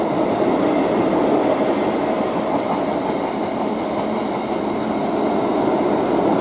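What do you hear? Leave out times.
Freight train of bogie tank wagons rolling past.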